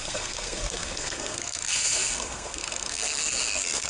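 Rushing river water, with knocks and clicks from a hand working a spinning fly reel while a hooked fish pulls line and the drag is being tightened. There are two short spells of high buzzing, about two and three seconds in.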